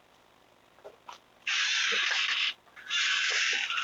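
Two harsh rasping noises of about a second each, with a few light clicks before and after, as yarn skeins and their packaging are handled on the table.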